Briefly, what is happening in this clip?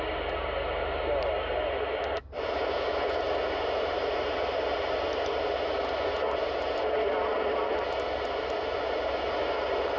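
Steady static and hiss from a mobile export CB radio's speaker while it is switched from sideband to AM and tuned across channels, with faint distant voices coming through the noise as skip.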